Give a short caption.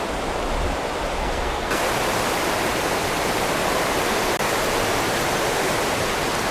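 Steady rush of a mountain creek tumbling over rocks, its tone shifting suddenly a few times.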